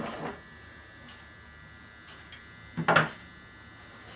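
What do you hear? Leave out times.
Hand tools and a wooden model hull handled on a workbench.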